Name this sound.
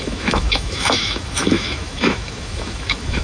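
chewing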